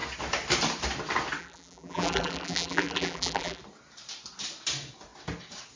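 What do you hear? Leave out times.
A dog whining, with rustling and light knocks as a toddler handles a bag of dog food.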